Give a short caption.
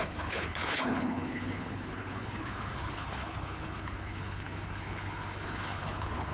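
Tow truck's engine idling steadily, with metal clanks and rattles of tow hooks and chains being handled and attached to a car's rear.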